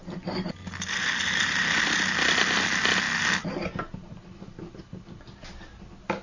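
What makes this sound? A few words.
hand file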